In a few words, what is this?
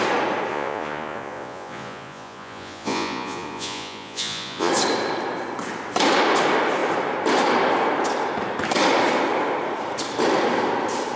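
tennis ball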